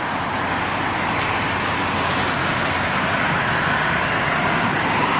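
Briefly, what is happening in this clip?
Jet noise from a British Airways Airbus A380's four Rolls-Royce Trent 970 turbofans on final approach: a steady rush growing louder as the airliner closes in.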